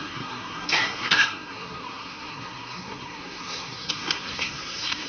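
Raw chicken pieces frying gently in warm oil in a steel pot, with a spatula clinking and scraping against the pot; the sharpest clinks come about half a second in.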